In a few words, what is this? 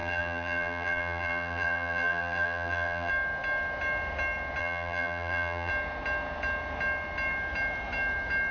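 crossing bell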